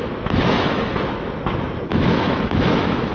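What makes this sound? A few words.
fireworks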